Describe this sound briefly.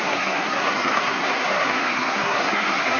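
Shallow river running over rocky riffles: a steady, even rush of flowing water.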